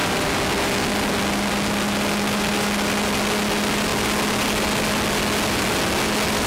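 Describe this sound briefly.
Hanger 9 Ultra Stick RC plane's motor and propeller, heard close up from on board.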